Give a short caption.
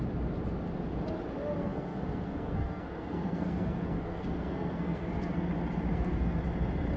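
Steady city street traffic: cars and trucks running along the road with a continuous engine and tyre rumble.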